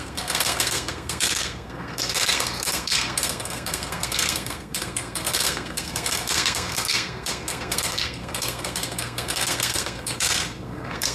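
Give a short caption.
Turing Tumble marble computer running: small red and blue balls rolling down its plastic board, flipping its plastic bits and gears and dropping into the collecting trays. The result is a rapid, irregular clatter of clicks, broken by a few short pauses.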